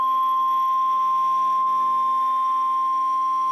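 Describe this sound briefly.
Emergency Alert System alert tones announcing a tornado warning.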